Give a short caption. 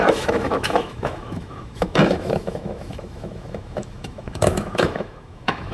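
Plastic car interior trim being worked by hand: trim clips pulled out with locking pliers and pressed back into the trim piece, and the piece snapped back into place. The result is an irregular run of clicks, snaps and scrapes.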